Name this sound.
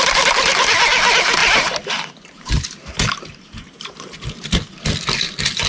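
water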